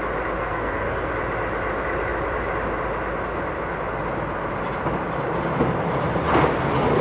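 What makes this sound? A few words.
diesel locomotive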